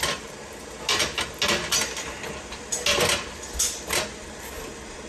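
Handling sounds in a kitchen: a series of short rustles and taps, about seven in all, as a boiled bagel is pressed into a bowl of everything-bagel seasoning and set on crinkled parchment paper.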